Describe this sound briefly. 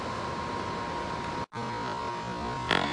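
Steady mechanical droning with a thin constant whine, like a large hall's ventilation.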